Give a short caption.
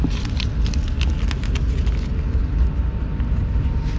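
Lastochka ES2G electric train running at speed, heard from inside the carriage: a steady low rumble of wheels on the track.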